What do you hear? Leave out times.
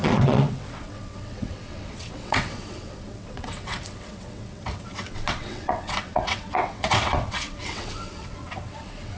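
Chef's knife knocking and tapping against a plastic cutting board while raw chicken is cut.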